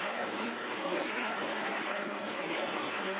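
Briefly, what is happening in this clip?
Pet food extrusion production line machinery running: a steady mechanical din with a constant low hum and faint thin whining tones above it.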